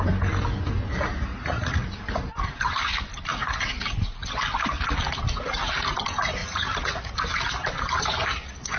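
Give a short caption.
Water splashing and sloshing in a washbasin as hands scoop it over a baby monkey being bathed, with irregular small splashes and drips.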